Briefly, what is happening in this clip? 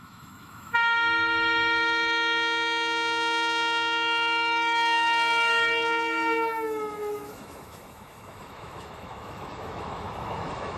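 An EMD WDP4B diesel locomotive sounds its horn.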